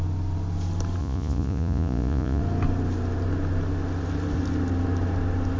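Steady low background hum with a few faint clicks of a computer mouse as hatch patterns are picked.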